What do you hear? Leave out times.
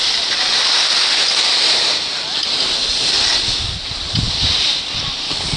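Skis hissing and scraping over groomed snow, with wind on the camera microphone. The hiss swells and fades several times.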